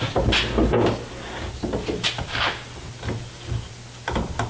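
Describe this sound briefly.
Handling noises of an AR-15 upper receiver and barrel assembly being set into a bench vise in its receiver block: scattered light knocks, clicks and rubs.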